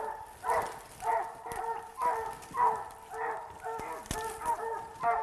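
Squirrel dog barking steadily at a tree, about two short barks a second: a treeing bark, the dog signalling a squirrel treed.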